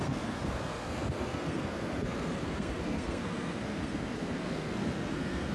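Rough storm surf from a heavy sea swell washing steadily up the beach, with wind buffeting the microphone in a few brief low thumps.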